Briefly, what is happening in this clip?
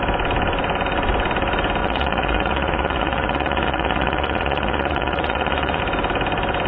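A steady mechanical drone made up of several held tones.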